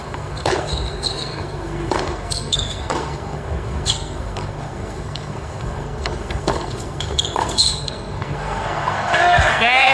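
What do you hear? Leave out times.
Tennis rallies on a hard court: a tennis ball repeatedly struck by racquets and bouncing, each hit a sharp pop, in two runs of shots with voices in between.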